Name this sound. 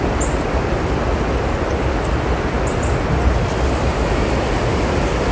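songbird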